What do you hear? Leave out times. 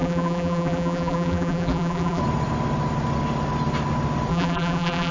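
Heavy diesel engine of a railway crane idling steadily.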